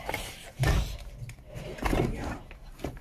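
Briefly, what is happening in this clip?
Irregular knocks, scuffs and rubbing from someone moving about and handling a handheld camera, a few sharper knocks standing out.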